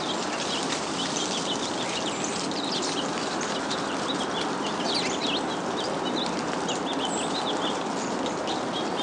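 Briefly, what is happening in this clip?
Small backyard songbirds chirping: many short, high chirps overlapping almost without pause, with a few falling whistles, over a steady background rumble.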